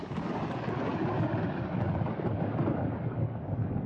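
Loud, continuous rumble of thunder.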